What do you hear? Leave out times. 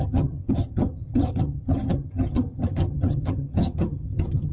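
Small hand ratchet with an extension clicking in quick repeated strokes as it tightens the center bolt of a wiring harness connector through a firewall.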